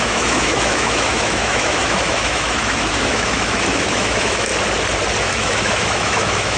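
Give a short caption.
Water rushing through a breach in a beaver dam of sticks and clay, a steady gush of strong current under high water pressure.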